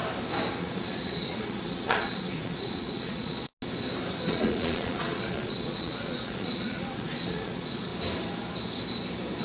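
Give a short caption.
Crickets chirping in a fast, even pulse that never lets up, over a faint low hum of distant traffic.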